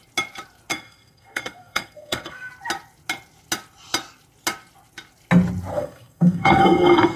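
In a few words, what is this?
spatula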